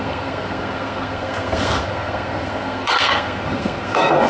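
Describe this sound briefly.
Metal kitchen utensils handled on a wooden cutting board: two soft brushes of sound.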